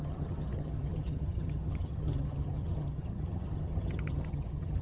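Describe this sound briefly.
Car driving along a rough dirt field track, heard from inside the cabin.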